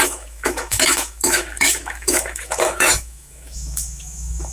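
Steel spoon scraping and clinking against a stainless-steel kadai as fried peanuts, chana dal and dried red chillies are stirred, in quick repeated strokes of about three a second. The stirring stops about three seconds in.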